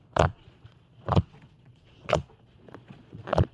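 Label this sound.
slime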